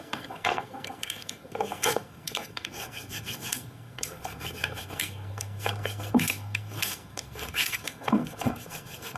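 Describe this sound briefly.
Hand tools working a wooden crossbow part: irregular scraping and rubbing strokes, broken by many sharp clicks and knocks.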